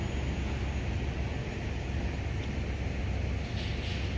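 A steady low rumble with a faint hiss above it, unchanging throughout.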